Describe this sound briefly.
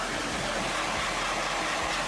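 High-pressure washer jet blasting mud off a truck's axle and tyres.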